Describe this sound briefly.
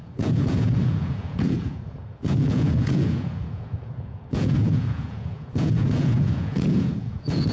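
Daylight fireworks display.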